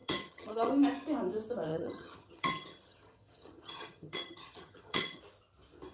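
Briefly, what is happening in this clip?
Metal spoons clinking and scraping against ceramic bowls as people eat, with many short, sharp clinks scattered throughout.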